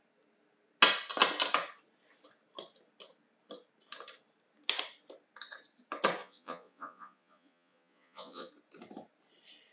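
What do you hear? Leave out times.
Scattered clicks, taps and rattles of hard plastic parts being handled while a Hitachi G18DSL cordless angle grinder is taken apart: its slide switch and the switch and wiring inside the opened housing.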